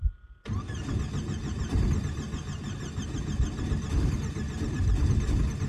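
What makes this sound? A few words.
helicopter engine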